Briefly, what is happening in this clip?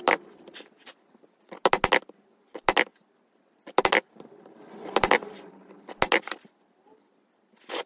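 Mallet striking a stitching chisel to punch stitching holes through coonskin leather.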